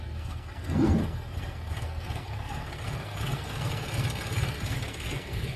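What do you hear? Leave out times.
Diesel tractor engines running steadily with a low rumble.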